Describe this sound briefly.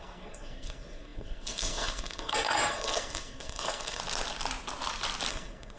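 Plastic sausage packaging crinkling and tearing as it is pulled open by hand, in irregular bursts, while the smoked sausage is worked out of the wrapper.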